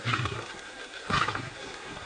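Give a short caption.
Male lion growling in low, rough bursts over its buffalo kill.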